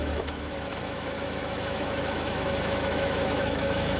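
A car engine running, with a fast, even low pulse.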